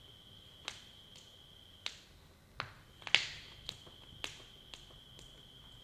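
About ten sharp clicks at uneven intervals, the loudest about three seconds in, over a steady high-pitched whine that drops out for about a second near the middle.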